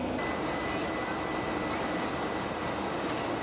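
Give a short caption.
Jet airliner cabin noise in flight: the steady rush of the engines and airflow heard from a passenger seat.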